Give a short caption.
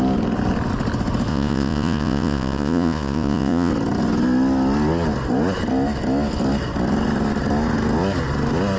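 Several motocross bikes racing, their engines revving up and down and shifting through the gears, the pitch rising and falling throughout.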